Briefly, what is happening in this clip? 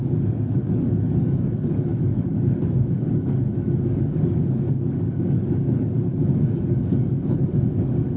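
Airliner's jet engines at low taxi power, heard from inside the passenger cabin: a steady low drone with a faint, high, steady whine above it.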